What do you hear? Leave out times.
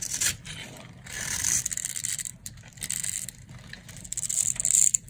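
Knife cutting through a dry, grid-scored bar of soap, shaving off crunchy little cubes. About four scraping strokes.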